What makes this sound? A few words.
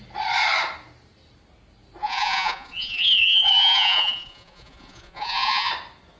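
parrot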